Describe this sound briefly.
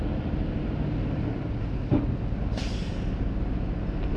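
Mack Granite dump truck with a pup trailer driving off.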